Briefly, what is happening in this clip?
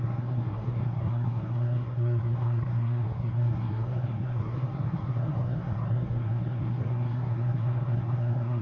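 Steady low rumble.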